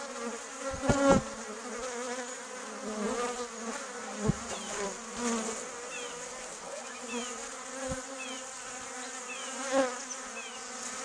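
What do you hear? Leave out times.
Honeybee buzzing with its wings: a steady hum that wavers in pitch. Several sharp knocks break in.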